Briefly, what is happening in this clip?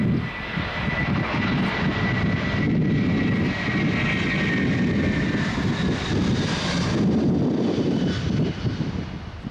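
Jet airliner passing close by: a loud, steady engine rumble with a high whine that slowly falls in pitch.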